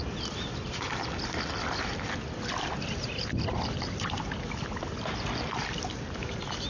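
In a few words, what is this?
footsteps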